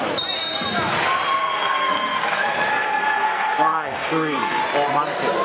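Coaches and spectators yelling in a gymnasium during a wrestling bout, several voices overlapping with some long drawn-out shouts. A brief high-pitched tone sounds about half a second in.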